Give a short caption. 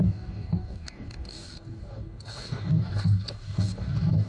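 Small waves slapping against the hull of a Hobie Compass sit-on-top kayak, with irregular low thumps and splashes.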